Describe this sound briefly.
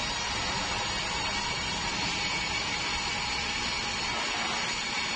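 Bandsaw mill running steadily while sawing red meranti into boards: a constant whine over dense sawing noise.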